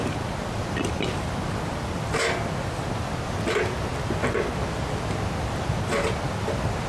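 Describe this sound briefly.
Wood fire crackling in a small Bond Stove Mini camp stove under a metal kettle: about eight sharp, irregular pops.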